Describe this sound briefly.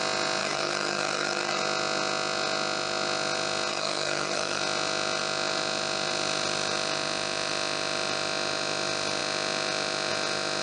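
AC TIG welding arc from a Grovers WSME-200 welder, buzzing steadily at the 50 Hz alternating-current setting while fusing 4 mm-wall aluminium with filler rod, at up to 150 amps on the foot pedal.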